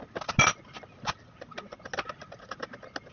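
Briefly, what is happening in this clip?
Small metal clinks and taps of hand tools and screws as a motorcycle's rear number plate is fitted.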